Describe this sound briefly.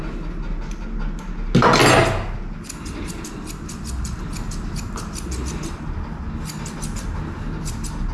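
Grooming scissors snipping repeatedly, short sharp clicks as the hair on a Maltese's tail is trimmed.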